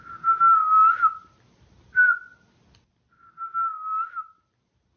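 A person whistling: four whistles on a nearly level, slightly wavering pitch, two longer ones with two short ones between and after them.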